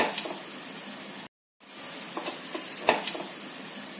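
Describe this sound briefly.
Pot of basmati rice boiling hard in water: a steady bubbling hiss with a few sharp clicks.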